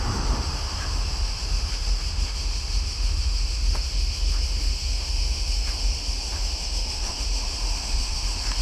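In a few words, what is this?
cicadas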